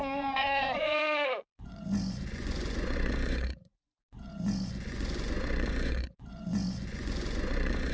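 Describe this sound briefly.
Goat and sheep bleating: four short calls.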